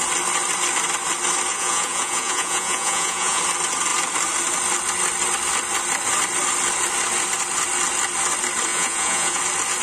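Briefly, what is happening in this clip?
Nova countertop electric blender running steadily, whipping a cold coffee mixture into froth in its jar.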